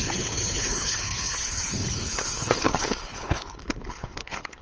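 Zip-line pulley running along a steel cable with a steady rushing hiss that fades out about three seconds in, followed by a run of sharp clicks and knocks from the metal gear at the end of the run.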